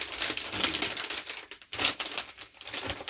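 Plastic packaging bags crinkling and rustling as they are rummaged through for loose screws, with small clicks and knocks mixed in.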